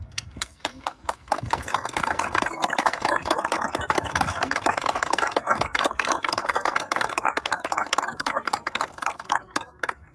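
A small group of people applauding by hand. The clapping builds within the first couple of seconds, holds, and thins out to a few last claps near the end.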